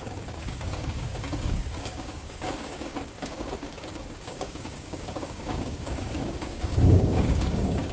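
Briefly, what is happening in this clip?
Thunderstorm at night: steady rain pattering.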